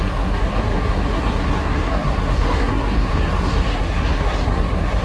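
Wind buffeting the microphone: a steady low rumble, with a faint steady hum underneath.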